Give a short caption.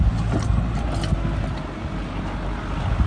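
Kubota tractor's diesel engine running under load as it drags a disc plough and pushes mud with its front blade, its note and loudness shifting as the load changes.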